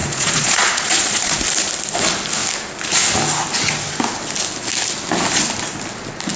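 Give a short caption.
A cardboard shipping box and bubble wrap being handled and pulled apart by hand: irregular crinkling and rustling with many small crackles.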